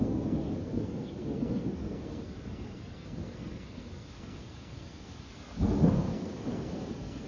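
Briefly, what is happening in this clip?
Thunder in a rainstorm.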